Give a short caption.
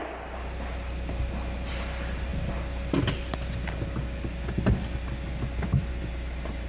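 2014 Hyundai Santa Fe's 2.4-litre four-cylinder idling, heard from inside the cabin as a steady low hum, while the gear selector is moved through park, reverse and neutral.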